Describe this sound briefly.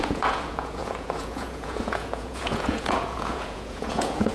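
Scattered light taps, clicks and footsteps in a small room.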